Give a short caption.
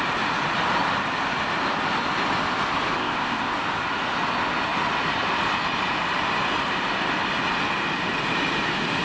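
Container freight train hauled by a BLS Cargo Re 485 electric locomotive passing close by: a steady rolling noise of the wagons' wheels on the rails that holds level as the long train goes by.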